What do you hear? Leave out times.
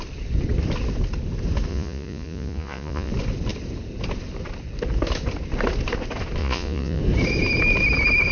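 Downhill mountain bike ridden fast over dirt and rocks, heard from a helmet-mounted camera: heavy wind buffeting on the microphone, with the clatter and knocks of the bike and tyres over rough ground.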